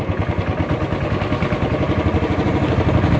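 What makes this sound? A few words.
motorcycle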